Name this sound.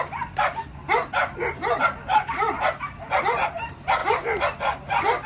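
dog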